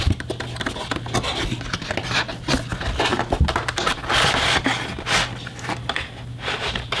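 A cardboard box being opened and a clear plastic packaging tray slid out of it by hand: irregular scraping, rustling and crinkling with small clicks, swelling about four seconds in and again near the end.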